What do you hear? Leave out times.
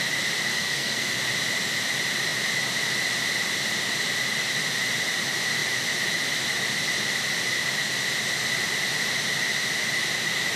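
F-15SG's Pratt & Whitney F100 turbofan engines running at idle during start-up: a steady high-pitched turbine whine over a constant rush of jet noise.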